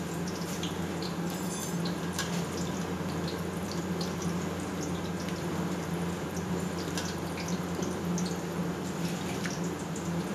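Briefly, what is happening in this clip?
Batter balls deep-frying in a large wok of hot oil: a steady sizzle with scattered crackles and pops, over a low steady hum.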